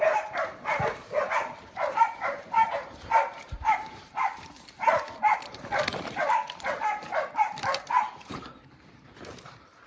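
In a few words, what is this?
dog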